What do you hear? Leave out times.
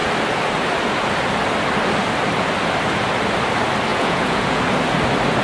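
Steady rushing of water flowing in a shallow stream, an even, unbroken noise.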